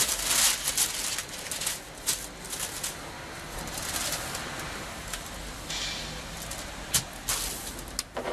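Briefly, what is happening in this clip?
Large sheets of paper sewing pattern rustling and crinkling as they are handled and smoothed flat over fabric, with a few sharp knocks as heavy pattern weights are set down on them.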